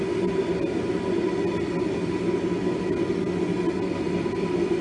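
Single-burner homemade propane forge running at 7 psi: the burner flame makes a steady, even rushing noise.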